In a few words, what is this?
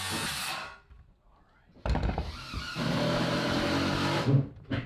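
circular saw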